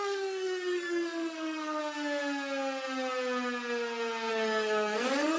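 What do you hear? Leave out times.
Darley 3V8 civil defense siren sounding a wail test. Its pitch climbs quickly.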